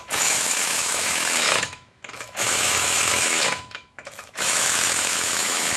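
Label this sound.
cordless ratchet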